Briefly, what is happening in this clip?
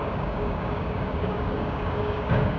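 Autorack freight cars of a CSX train rolling past: a steady rumble of wheels on rail.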